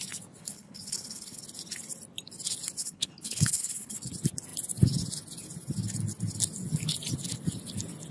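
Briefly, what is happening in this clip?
Toothbrush bristles scrubbing a dirty metal angle-grinder part wet with cleaning liquid, a hissy scratching in repeated strokes with short pauses.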